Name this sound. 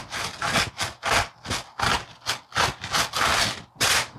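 salt grinder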